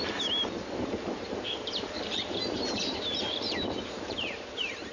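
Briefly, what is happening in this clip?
Several birds calling outdoors: repeated runs of quick, high, downward-slurred chirps, with other short whistled notes between them.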